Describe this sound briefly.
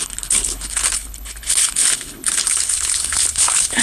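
Small plastic bags of diamond-painting drills crinkling as hands rummage through and sort them, in irregular crackles.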